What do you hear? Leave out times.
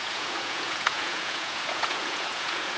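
Steady rushing of a small forest stream over stones, with a few scattered sharp clicks and snaps.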